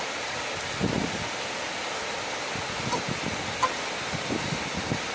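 Steady background hiss with soft rustling and low bumps of cloth and the handheld phone being moved, during a lull in an infant's crying.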